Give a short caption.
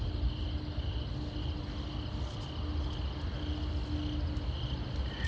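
Night insects calling.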